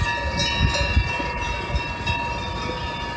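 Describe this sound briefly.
Many cowbells ringing together on a herd of cows.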